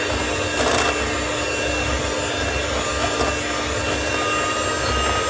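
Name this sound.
vacuum cleaner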